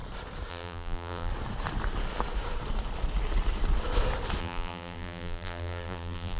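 Wind buffeting the microphone of a bike-mounted camera riding fast down a dirt forest track, with tyres rolling over the gravel and a few rattling clicks from the bike.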